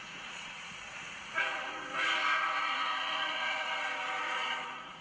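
Train horn passing close by: one blast cuts off right at the start, then, after about a second and a half of the train's running noise, a long blast of about three seconds sounds and stops, leaving the noise of the passing train.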